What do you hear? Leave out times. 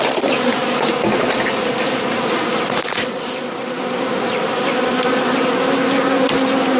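Honeybee colony humming steadily in an open hive.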